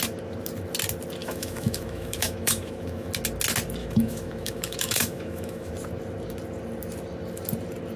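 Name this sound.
phone repair tools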